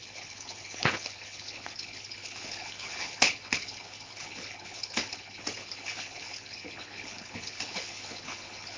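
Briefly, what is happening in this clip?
Plastic DVD cases being handled and sorted out of a cardboard box: scattered small clicks and clacks of the cases knocking together.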